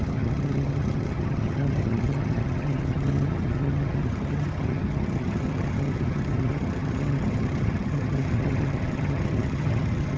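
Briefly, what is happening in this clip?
Excursion boat's engine running steadily while cruising, a low, even drone that does not change.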